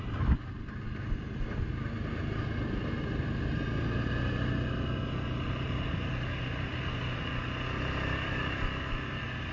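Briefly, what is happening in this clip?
Suzuki KingQuad 750 ATV's single-cylinder four-stroke engine running steadily under way on a dirt road.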